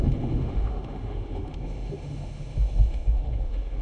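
Underwater sound picked up through a dive camera's housing: a low, muffled rumble of water movement, with a faint hiss from about two seconds in until a little past three.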